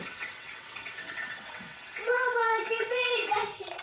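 Tap water running in a steady stream into a bathroom washbasin. About two seconds in, a high, drawn-out voice rises over the water for about a second and a half.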